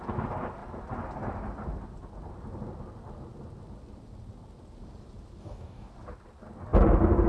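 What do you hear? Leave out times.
Thunderstorm.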